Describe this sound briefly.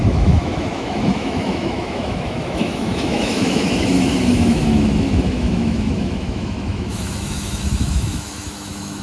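Class 318 and Class 320 electric multiple units coming to a stop: wheel and motor rumble with a whine that falls in pitch.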